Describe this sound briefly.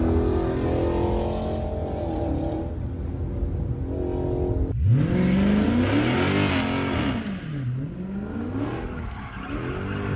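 Dodge Challenger Scat Pack's 392 HEMI V8 running steadily.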